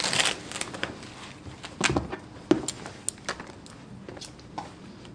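Velcro of a blood-pressure cuff ripped open with a short tearing sound, followed by scattered rustles and small clicks as the cuff and its tubing are handled.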